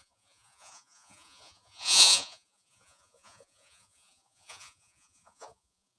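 A single short, loud burst of breath, like a snort or stifled sneeze, about one and a half seconds in. Around it are faint rubbing sounds of a hand wiping a whiteboard and a couple of light knocks near the end.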